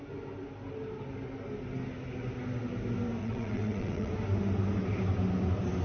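Electric suburban train approaching the station platform, growing steadily louder, with its motor tones sliding down in pitch as it slows.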